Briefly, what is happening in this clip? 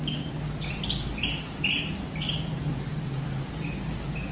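Ducklings peeping: a string of short, high peeps in loose runs.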